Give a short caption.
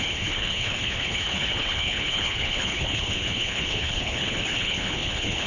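Crushed stone pouring steadily from the open bottom gates of a loaded railroad hopper car into the unloading pit: a loud, unbroken noise.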